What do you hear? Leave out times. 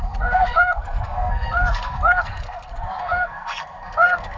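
Snow geese calling: a dense, unbroken chorus of short, high honks, many overlapping.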